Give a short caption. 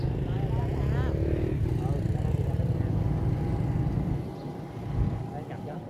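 Riding on a motorbike in town traffic.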